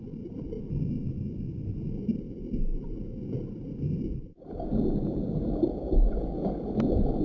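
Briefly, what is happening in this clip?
Underwater water noise picked up by a submerged camera.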